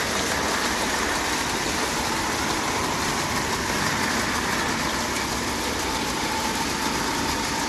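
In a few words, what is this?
model steam train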